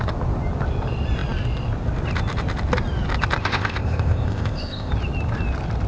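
A small paper flavouring packet being handled and torn open, with a quick run of crackles about three seconds in and a louder crackle near the end. Birds chirp in the background.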